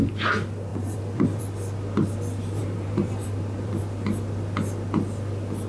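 Pen stylus writing on an interactive whiteboard screen: light, scattered taps and faint strokes, about one a second, over a steady low electrical hum.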